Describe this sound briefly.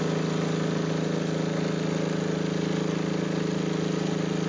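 Hatz diesel engine of a Bundeswehr Kirsch 1.9 kW 28 V silent generator set running steadily on its test run, producing voltage.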